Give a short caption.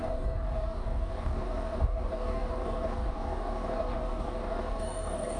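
Mercury Cougar's exhaust on its stock cat-back running at a steady engine speed, heard at the tailpipe, with a terrible rasp.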